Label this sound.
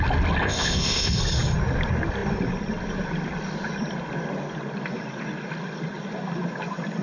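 scuba bubbles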